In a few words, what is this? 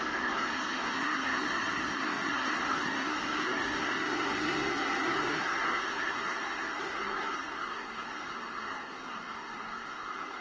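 motorcycle engine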